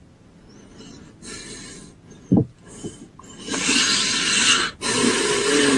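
A person crying with his face in his hands: a few long, ragged, heaving breaths, the longest about a second each, in the middle of the stretch. There is a short thump a little before the first long breath.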